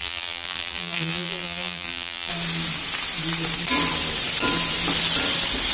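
Chopped onions and coconut pieces sizzling in hot coconut oil in a kadai, with sharp metal clinks as a steel ladle scrapes and knocks against the pan while stirring. The sizzle gets a little louder about three and a half seconds in.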